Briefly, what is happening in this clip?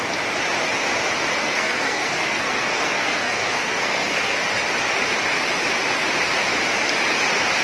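A fast, muddy river rushing through rapids.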